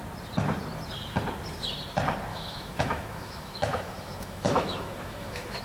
Strada Gorăslău, Sibiu, Romania - Spring cleaning
In the courtyard outside the buildings, a man is beating the dust out of a rug.